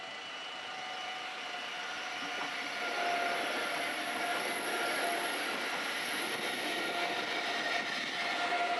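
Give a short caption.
ICE 3 high-speed train passing over a level crossing.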